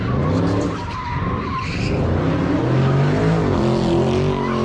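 A car doing donuts: its engine revs up and down while the spinning rear tyres screech and skid on the asphalt.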